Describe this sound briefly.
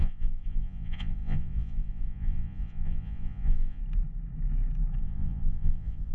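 Steady low rumble of wind and rolling noise from a camera travelling along a paved path, with frequent short clicks and rattles scattered throughout.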